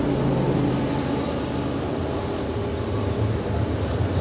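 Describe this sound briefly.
Double-stack freight train rolling past close by, a steady low rumble of wheels on rail, with the diesel engine of a mid-train Union Pacific locomotive adding its hum as the unit goes by.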